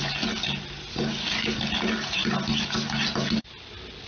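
A metal fork stirring and beating a runny melted butter-and-sugar mixture in a stainless steel pot, scraping against the pot about twice a second. The stirring stops suddenly near the end.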